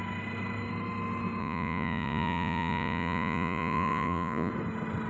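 SANY STG190C-8S motor grader's diesel engine running steadily under load while pushing clay and rock, with a steady high whine over the low engine rumble that wavers slightly in pitch.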